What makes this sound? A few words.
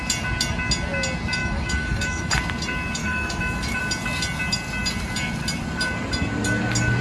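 railroad crossing bell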